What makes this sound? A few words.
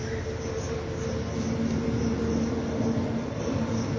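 hum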